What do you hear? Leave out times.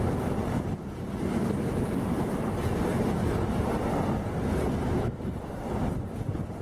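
A fast intermodal freight train running through a station close by, with the loud, steady rumble and clatter of its wagon wheels on the rails.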